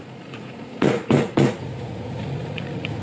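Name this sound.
leather rubbing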